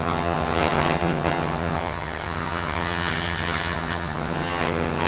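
Car driving fast through shallow water, with a steady rush of spray and tyre noise. The engine rises in pitch twice near the end as it revs.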